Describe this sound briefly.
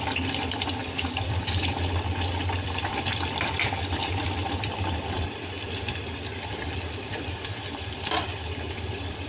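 Shrimp keropok lekor dough sticks deep-frying in hot oil: a steady sizzle with scattered crackles over a low hum.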